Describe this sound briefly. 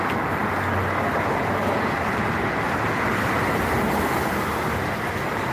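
Steady road-traffic noise, an even hiss with no single event standing out.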